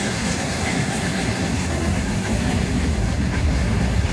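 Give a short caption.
Long freight train of open wagons and hopper cars rolling steadily past on the rails.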